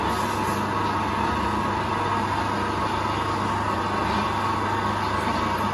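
20-litre planetary mixer running with an empty bowl in first gear, its lowest speed: a steady electric-motor and gearbox hum with a higher whine over it.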